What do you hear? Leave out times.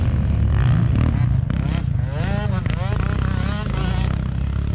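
Motocross dirt bike engines revving up and down as riders go round a dirt track, their pitch rising and falling with throttle and gear changes.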